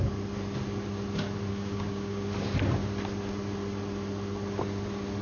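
Steady electrical hum of room tone with a few soft knocks and bumps scattered through it. The loudest knock comes about two and a half seconds in.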